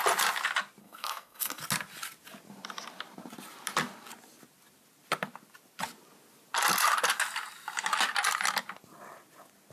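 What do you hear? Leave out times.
Plastic Plarail toy train track pieces being handled.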